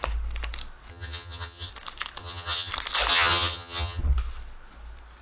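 Plastic wrapper of an Upper Deck hockey card pack crinkling and tearing open, loudest a little past the middle, with cards being flicked and shuffled by hand before it.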